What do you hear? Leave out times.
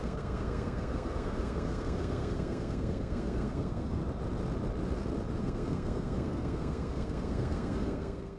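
Steady rush of wind and road noise from a BMW GS adventure motorcycle cruising at speed, heard from a camera mounted on the bike.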